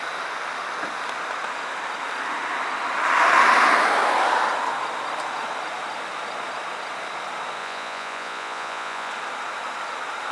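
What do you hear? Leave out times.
Steady roadside traffic noise.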